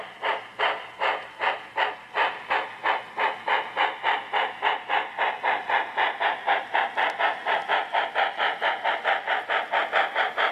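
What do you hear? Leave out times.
Model Union Pacific Challenger steam locomotive chuffing.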